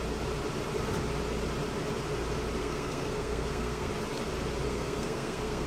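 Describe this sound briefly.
Steady mechanical hum with a constant hiss, like a fan or air-conditioning unit running, unchanging throughout.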